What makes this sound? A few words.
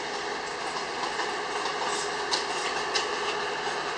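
train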